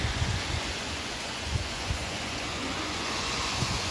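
Heavy rain falling steadily on a flooded street, an even hiss with irregular low rumbles underneath.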